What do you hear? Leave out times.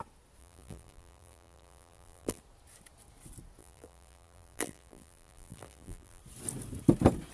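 Split birch firewood logs being lifted from a trailer and tossed onto a woodpile: irregular wooden knocks and clatters.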